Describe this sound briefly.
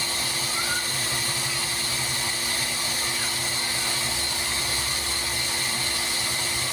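Electric water pump running steadily with a motor whine and a low rumble that comes and goes a few times. It is now drawing water continuously, the air having been purged from its suction line.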